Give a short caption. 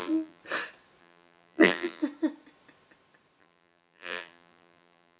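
Breathy bursts of a person's voice close up.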